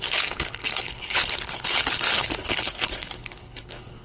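Foil trading-card pack wrapper crinkling as it is torn open and crumpled by hand, in irregular crackly bursts that thin out toward the end.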